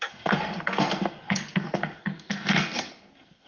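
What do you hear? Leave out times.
Clamps being fitted and tightened to hold an aluminium router template on a perforated workbench: clusters of sharp clicks, clacks and knocks of metal on metal.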